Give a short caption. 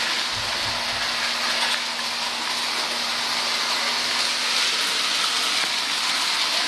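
Electric O-gauge toy train running on tinplate track.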